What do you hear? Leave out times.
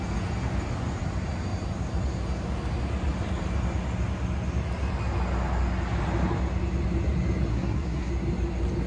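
Ford F-550 Super Duty truck engine idling with a steady low hum.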